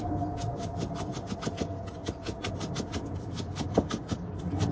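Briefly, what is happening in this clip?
Cleaver chopping green onions on a round wooden chopping block.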